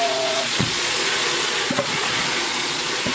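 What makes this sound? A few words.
firebox fire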